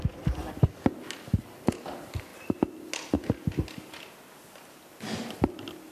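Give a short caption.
A run of irregular light knocks and taps, some sharper than others, over faint room noise.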